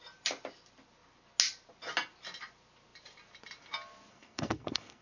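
Sharp clicks and light metallic clinks as a tinplate toy body and a small magnet holding a nickel tab are handled and positioned, with a few heavier knocks near the end.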